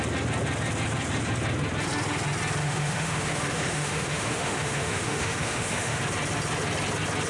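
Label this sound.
small engine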